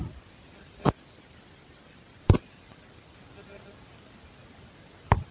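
Four short, sharp clicks spaced irregularly, the first the loudest with a brief low thud after it.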